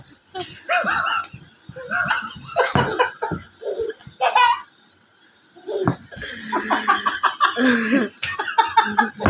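People laughing heartily in repeated bouts, with a few words mixed in; the laughter pauses briefly about four and a half seconds in, then resumes.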